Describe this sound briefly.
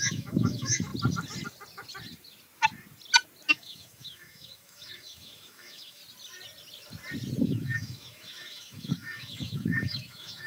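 Poultry (rooster and guinea fowl) making scattered chirps and short calls.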